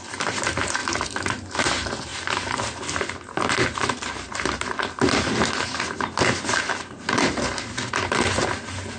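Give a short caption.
Plastic courier mailer bag being torn open and handled.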